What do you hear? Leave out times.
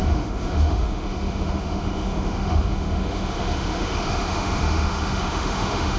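Steady low rumble of a stern trawler's engines and trawl winches hauling the loaded net up the stern ramp.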